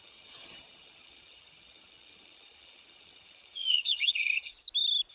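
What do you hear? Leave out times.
Male blue rock thrush singing.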